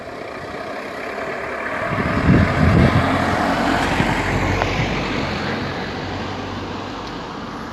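A small Peugeot Partner van driving past, its engine and tyre noise building to a peak about two seconds in, then fading away over the next few seconds.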